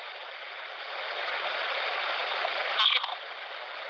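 Steady rushing noise on an EVP field recording being played back, slowly getting louder, with a brief, brighter sound about three seconds in.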